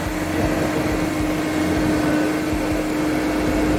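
Vactor sewer-cleaning vacuum truck's machinery running with a steady whir and a constant hum.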